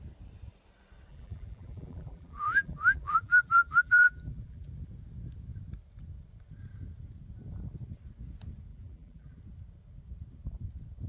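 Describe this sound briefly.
A person whistling to call dogs.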